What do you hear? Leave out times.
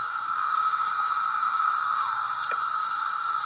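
Dense, steady chorus of Brood X periodical cicadas.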